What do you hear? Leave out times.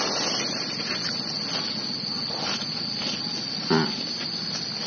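Loud, steady chorus of crickets: a continuous high-pitched drone on two unchanging pitches over a hiss.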